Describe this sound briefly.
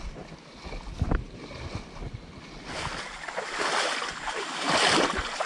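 Water splashing and sloshing around the legs of someone wading through a shallow stream.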